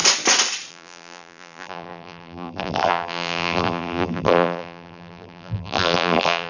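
A quick run of sharp clicks at the start, then a single loud gunshot bang about five and a half seconds in as a pistol is fired held to the mouth.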